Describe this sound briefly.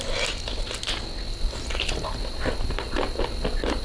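Close-miked eating by hand: chewing with many short, irregular clicky mouth sounds, along with fingers squishing and mixing rice and curry on a plate.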